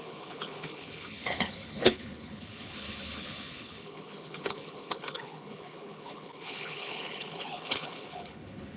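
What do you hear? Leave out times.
Diced onion, carrot and potato sizzling in a pot as a wooden spoon stirs them, with sharp knocks of the spoon against the pot.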